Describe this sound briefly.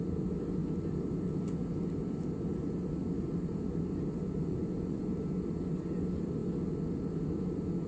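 Airliner cabin noise in flight: a steady low drone of engine and rushing air, with a faint high steady tone above it.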